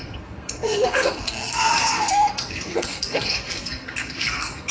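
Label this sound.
baby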